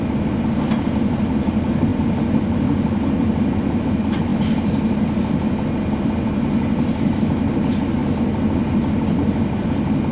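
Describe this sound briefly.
Cummins ISL9 diesel engine and ZF Ecolife automatic driveline of a NABI 40-foot transit bus, heard from the back seat inside.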